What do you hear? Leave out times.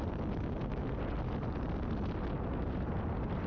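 Steady wind noise buffeting the microphone of a camera on a moving pickup truck, mixed with the truck's road noise.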